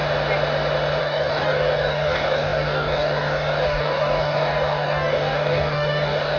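Steady, even whir of an electric air blower's motor and rushing air, with a low hum underneath and no change in pitch or level.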